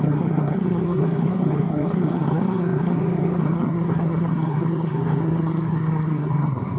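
Motor scooter engine running steadily under way on a dirt road, a low even drone that drops a little in level and pitch about six and a half seconds in.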